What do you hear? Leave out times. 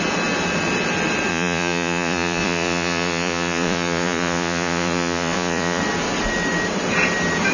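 Electric hair clippers buzzing steadily as they cut a small child's hair.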